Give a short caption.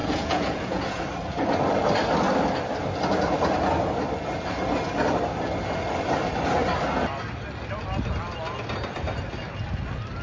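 Steel roller coaster train climbing a chain lift hill: a steady mechanical rumble with a rapid run of clicks and clacks from the lift chain and anti-rollback, with people's voices.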